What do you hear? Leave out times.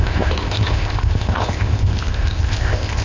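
Steady rush of river water with a low, pulsing rumble on the microphone and a few light clicks.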